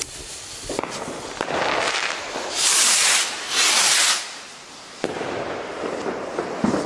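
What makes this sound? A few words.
firework rocket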